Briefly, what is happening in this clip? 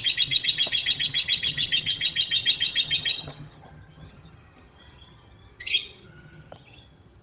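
A bird calling.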